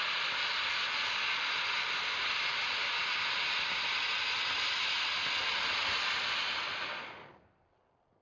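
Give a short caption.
Nico Super Sprüher firework fountain spraying sparks with a steady hiss.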